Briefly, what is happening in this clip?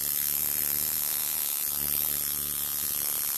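Coil tattoo machine buzzing as it drives the needle into skin, the low buzz swelling and easing in stretches, over a steady high hiss.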